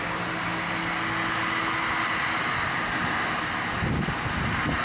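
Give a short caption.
Steady hiss of a self-serve car wash foam brush spraying soapy water.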